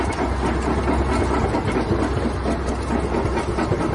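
Caterpillar bulldozer running: a steady low engine drone under dense clanking and rattling of its steel tracks.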